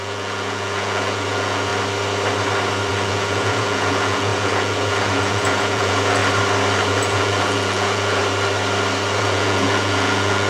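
Milling machine spindle running steadily while a 4 mm twist drill cuts holes in a metal block: a motor hum with a hiss of cutting over it. The spindle switches off right at the end and runs down.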